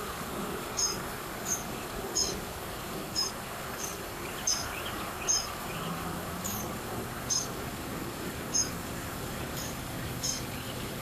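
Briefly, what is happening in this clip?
Birds chirping.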